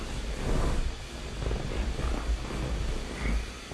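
A domestic tabby cat purring faintly as it is held up close, a soft low rumble.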